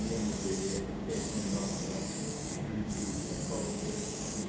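Gravity-feed airbrush spraying yellow paint with a steady high hiss, broken off briefly twice, so the spray comes in bursts of about a second and a half.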